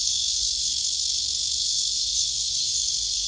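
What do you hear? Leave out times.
Male cicadas singing.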